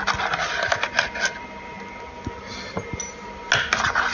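Small metal parts and tiny screws clinking and scraping as a hand rummages for them in a plastic bucket of cleaning solution, with one sharp click near the end.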